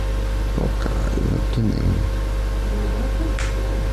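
A steady electrical hum with a few quiet spoken words, then one sharp click about three and a half seconds in.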